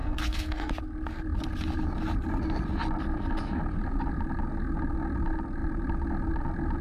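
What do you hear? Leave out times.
Steady low rumble of riding along a paved city street.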